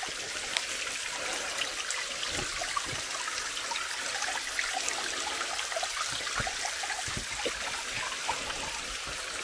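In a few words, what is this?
creek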